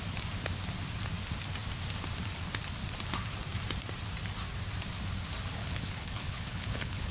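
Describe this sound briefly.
Wood fire crackling in a fireplace: a steady low rumble of flames under scattered sharp pops and crackles.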